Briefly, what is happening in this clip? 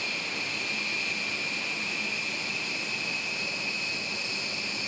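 A B-1B Lancer's four General Electric F101 afterburning turbofans idling on the ground: a steady, high whine over a rushing hiss.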